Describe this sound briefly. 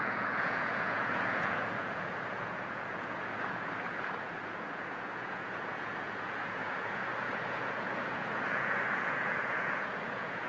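Vehicles driving through a flooded road, their tyres throwing up sheets of spray, over a steady rushing hiss of water.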